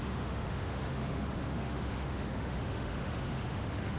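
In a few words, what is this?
airplane engine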